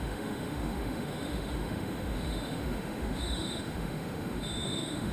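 Surf washing up the beach with wind rumbling on the microphone, and four short, high beeping tones about a second apart from an unseen source.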